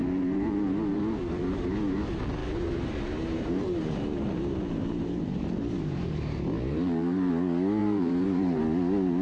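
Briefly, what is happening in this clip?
Yamaha dirt bike engine under way, revving up and down over and over as the throttle is worked, the pitch rising and falling in quick swings.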